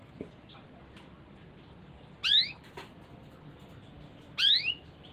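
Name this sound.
canary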